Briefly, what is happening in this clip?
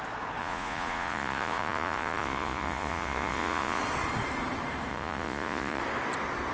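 Steady rushing and rumbling of a small steam railway train running, heard from a carriage window with wind across the microphone.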